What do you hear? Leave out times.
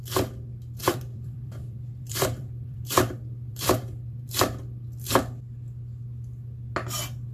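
Chef's knife chopping green onions on an end-grain wooden cutting board.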